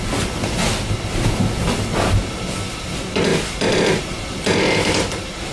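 Soft sliding footsteps of tabi-socked feet on tatami with the rustle of a hakama, growing into three louder rustling scrapes a little past halfway as the walker turns.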